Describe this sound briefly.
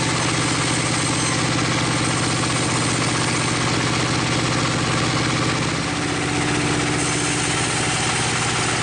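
Band sawmill running with its blade cutting through a log: a steady mechanical drone with a dense hiss of the blade in the wood.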